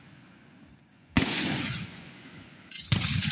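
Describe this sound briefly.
Aerial firework shells bursting.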